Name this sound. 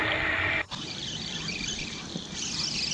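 trolling motor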